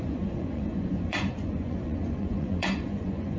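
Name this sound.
metronome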